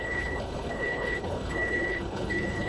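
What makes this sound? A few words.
reversing beeper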